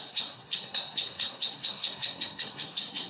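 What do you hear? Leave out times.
A bird giving sharp clicking calls: a few scattered ones.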